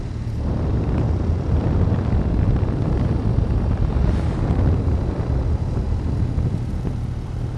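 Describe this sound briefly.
Motorcycle riding at road speed, its engine and tyres running under heavy wind rush on the microphone, the noise swelling and easing with no clear pitch.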